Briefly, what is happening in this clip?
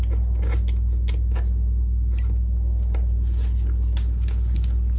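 Metal pry tool scratching and clicking against the opened Samsung Galaxy Note 9's frame and components: scattered small scrapes and ticks over a steady low hum.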